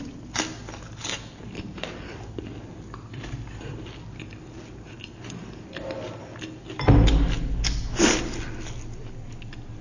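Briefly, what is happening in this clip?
A person biting and chewing food close to the microphone, with scattered sharp mouth and food clicks.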